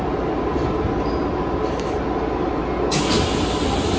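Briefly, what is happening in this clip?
Tokyu 5000 series electric train heard from inside the passenger car as it runs into a station and slows: a steady low rumble of wheels and running gear.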